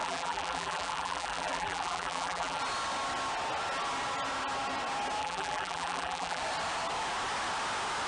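Steady crowd din from stadium spectators during play, with a brief drop near the end.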